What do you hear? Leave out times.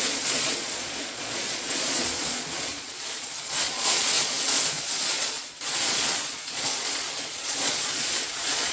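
Packing paper rustling and crinkling continuously as a boot is dug out of its box.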